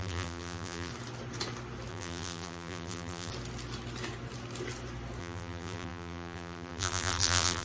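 Paper sandwich wrapper crinkling as it is picked up and handled, starting about seven seconds in. Before that only a steady low hum and faint ticks of chewing.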